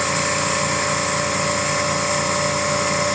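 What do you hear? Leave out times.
EMCO F1 CNC milling machine's spindle running with a steady whine while a small end mill face-mills the top of a metal block.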